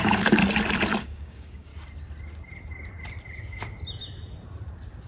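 Water running and splashing over fruit in a stainless-steel colander, cutting off abruptly about half a second in. Then quieter outdoor sound with a few bird chirps and several sharp clicks of pruning shears snipping daisy stems.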